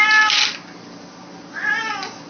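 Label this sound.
cat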